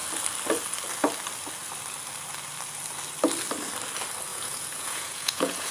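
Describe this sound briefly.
Wooden spatula stirring fried tofu cubes in cream in a non-stick pan over a steady sizzle, with irregular scrapes and knocks of the spatula against the pan.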